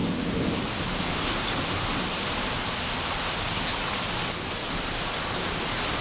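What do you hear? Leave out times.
Steady rain falling during a thunderstorm, with thunder rumbling low underneath.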